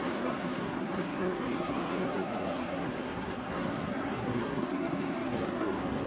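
Scania K230UB city bus heard from inside the passenger saloon while driving: its rear-mounted five-cylinder diesel engine runs steadily under the hum of the tyres, with light rattling from the interior fittings.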